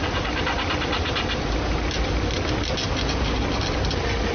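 Sandpaper scraping over a small plastic model-kit part in quick short strokes, a faint scratchy rasp, in two runs with a short pause about one and a half seconds in.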